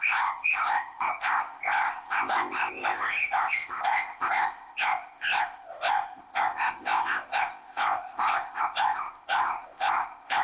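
Small doodle-type dogs (mini goldendoodles and cavapoos) barking and yipping excitedly in a rapid, unbroken string, about two to three barks a second, at the prospect of a walk.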